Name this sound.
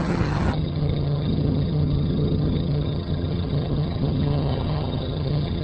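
wind noise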